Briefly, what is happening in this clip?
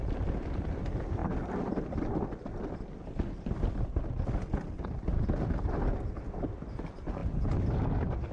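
Wind buffeting the microphone of a mountain bike descending a rocky dirt trail, with tyres crunching over gravel and the bike knocking and rattling over bumps.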